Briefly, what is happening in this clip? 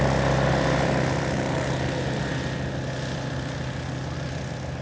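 Direct Fly Alto 100 light sport aircraft's propeller engine running on its takeoff run.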